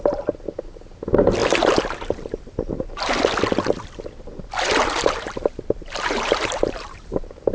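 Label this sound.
underwater camera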